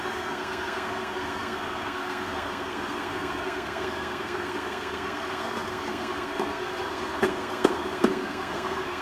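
YK-160 oscillating granulator running steadily as its rotor rocks back and forth, forcing powder through the screen into granules. Three sharp knocks come about seven to eight seconds in.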